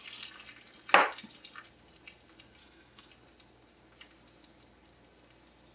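Butter sizzling and crackling around a fried egg in a carbon steel fry pan, the fine popping thinning out toward the end. One short, louder sound comes about a second in.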